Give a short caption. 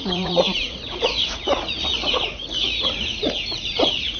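A flock of chickens clucking and calling as they feed on scattered corn: many quick, overlapping high-pitched calls mixed with lower clucks.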